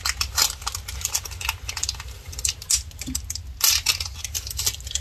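A foil Pokémon booster-pack wrapper crinkling and crackling as it is worked open by hand. Two louder, sharper crackles come about three and four seconds in.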